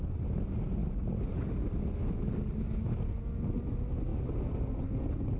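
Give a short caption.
Race car engine heard from onboard at racing speed, its revs climbing in repeated rising sweeps and dropping back through gear changes, under a heavy rumble of wind on the microphone.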